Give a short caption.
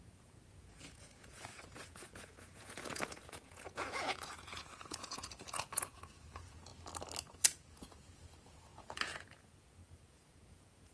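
Hands handling small objects close to the microphone.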